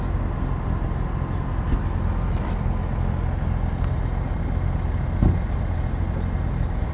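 Steady roadside traffic rumble in an outdoor car park, with one short knock a little past the middle.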